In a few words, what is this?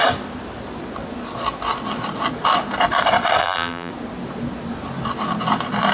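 wood carving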